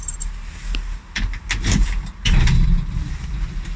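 Scattered light clicks, rattles and a few soft knocks from handling inside a small car's cabin, with the engine off.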